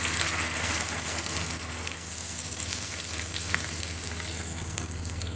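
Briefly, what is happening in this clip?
Yogurt-marinated mutton liver poured onto hot oil in a tawa, sizzling as it lands.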